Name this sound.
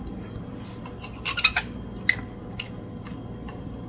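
spatula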